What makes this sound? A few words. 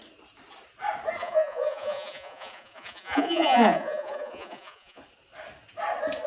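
dog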